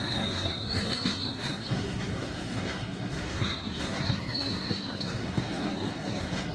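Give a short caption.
Covered freight wagons rolling past.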